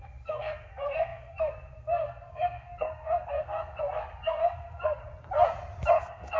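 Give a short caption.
A pack of beagles baying on a rabbit's track, in full cry: a quick, continuous run of bay and yelp notes from several dogs.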